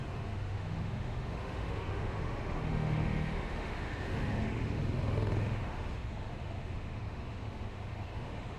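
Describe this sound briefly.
Motorcycle engine running at low city speed with road and traffic noise, its note rising as it picks up speed a couple of times.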